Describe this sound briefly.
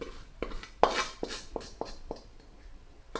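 Wooden spatula scraping and knocking inside a wok as fried rice is scraped out into a bowl: irregular knocks and scrapes.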